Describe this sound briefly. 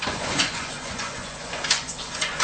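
Meeting-room background between speakers: a few scattered soft knocks and rustles over a steady low hum.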